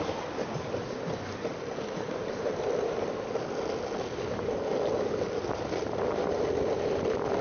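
Longboard wheels rolling over a concrete sidewalk: a steady rumble with sharp clacks as the wheels cross the slab joints, growing louder in the second half.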